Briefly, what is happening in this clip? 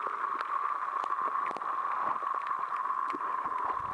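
Underwater ambience from a camera held below the surface on a shallow reef: a steady rushing hiss with many scattered sharp clicks and a few low thuds.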